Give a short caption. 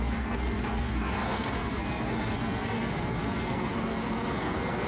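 John Deere 7810's 8.1 L six-cylinder diesel engine running at idle after its cam gears were repaired.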